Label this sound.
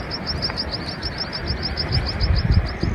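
bird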